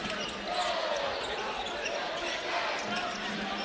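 Basketball arena game sound: a steady crowd murmur with scattered voices, and a ball dribbling on the hardwood court.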